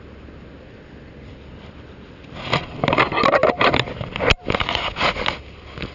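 Handling noise from a GoPro action camera being turned and fixed on its mount: a cluster of scraping, crackling rubs and sharp clicks starting about two and a half seconds in and stopping about five and a half seconds in, with one especially sharp click near the middle.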